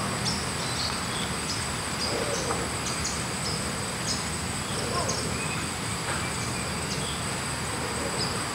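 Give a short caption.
Tropical insect chorus: two steady, high-pitched drones from crickets or cicadas, with short high chirps scattered through.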